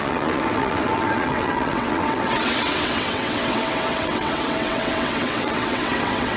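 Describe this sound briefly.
Steady industrial machinery drone with a constant hum at a pipe-welding station.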